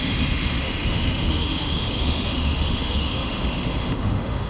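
Compressed air hissing steadily from the standing passenger train's air system, cutting off abruptly about four seconds in, over a low steady rumble.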